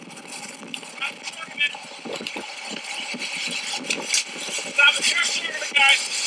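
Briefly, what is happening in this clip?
Tornado wind rushing around a storm chaser's vehicle, with scattered knocks and rattles from debris and gusts.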